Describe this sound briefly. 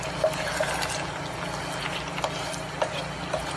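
Beef-skin and petai stir-fry sauce bubbling in a pan, with soft gurgles and scattered sharp pops, over a steady low hum.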